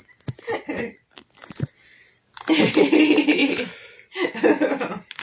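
Laughter in two bursts, the first starting about two and a half seconds in and the second just after it, with a few faint clicks before.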